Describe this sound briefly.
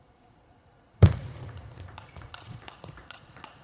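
Table tennis rally.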